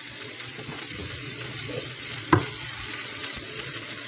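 Chopped onion, green chilli and ginger sizzling in hot sunflower oil with mustard seeds in a non-stick frying pan, stirred with a wooden spatula. A single sharp click halfway through.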